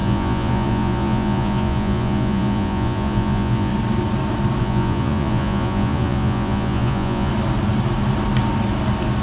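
Steady, even mechanical hum, like a fan or air conditioning running, with a faint steady tone over it and a few faint clicks late on.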